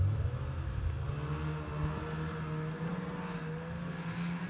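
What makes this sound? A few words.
snowmobile engine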